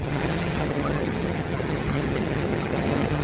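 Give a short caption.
Small waterfall pouring over rock ledges into a shallow pool: a steady rush of splashing water, with wind buffeting the microphone.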